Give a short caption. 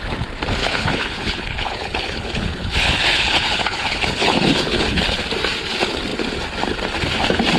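Mountain bike ridden down a rough trail: a constant rattle and rush of tyres over stones and roots, with wind on the microphone, swelling at times.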